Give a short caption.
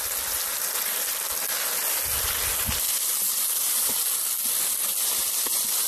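Green beans, tomatoes and minced meat sizzling in a pan.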